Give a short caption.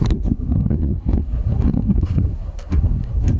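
Bites into and chews a raw, ripe ear of Sugar Buns yellow sweet corn. The kernels crunch in many short, sharp clicks, picked up close by a lapel microphone over a low rumble.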